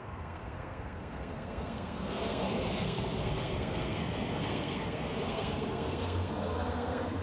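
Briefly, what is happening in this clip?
Jet airliner passing low overhead.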